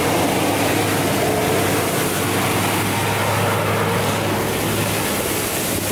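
Isuzu Trooper's 3.1 turbodiesel engine pulling steadily under load as the SUV ploughs through deep mud and water, its tyres throwing up a loud rushing splash over the steady engine drone.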